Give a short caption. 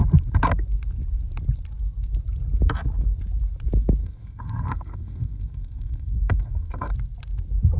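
Underwater sound picked up by a camera held below the surface while snorkeling: a steady low water rumble with scattered sharp clicks and crackles.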